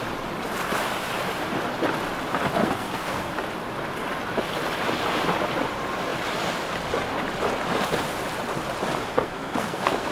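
Wind buffeting the microphone over waves on open water and the steady noise of a powerboat's engine, with scattered short knocks.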